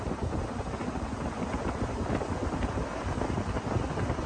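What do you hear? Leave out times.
Motorboat under way on its Evinrude 85 hp outboard, with wind buffeting the microphone and water rushing past the hull.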